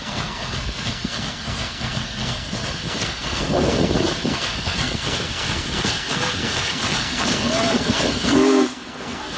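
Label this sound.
steam locomotive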